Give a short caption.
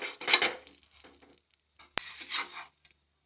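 A slotted stainless steel spatula scraping and pressing on a hot, dry tawa as it turns a roti wrap.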